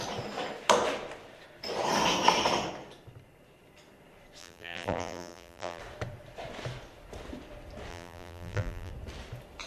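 A door scraping twice as it is pushed open, with a sharp knock about half a second in, then scattered footsteps.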